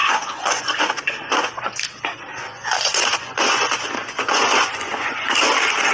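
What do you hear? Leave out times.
Crunchy frozen berry ice bars coated in matcha powder being bitten and chewed close to a lapel microphone.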